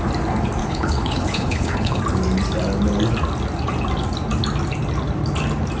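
A shaken cocktail being poured into a cocktail glass, trickling and dripping with many small drops.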